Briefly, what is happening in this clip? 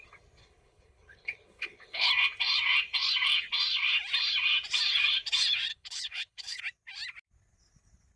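Bush quail calling.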